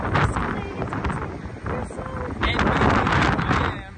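Strong gusting wind buffeting the microphone, a loud uneven rumble that swells and dips and is loudest about three seconds in.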